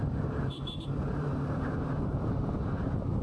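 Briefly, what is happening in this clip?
Motorcycle running at road speed, its engine drone under a steady rush of wind on the rider's microphone.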